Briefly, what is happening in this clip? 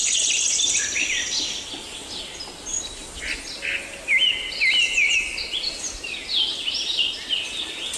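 Birds singing and chirping.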